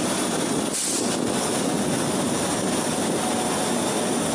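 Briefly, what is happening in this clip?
Coaches of an electric-hauled Indian Railways express train passing along the platform: a continuous rumble and rattle of wheels on the rails.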